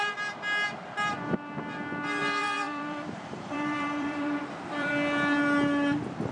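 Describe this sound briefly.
Horns of tow trucks passing in a procession, honking over and over in short toots and long blasts of several pitches, over the rush of highway traffic.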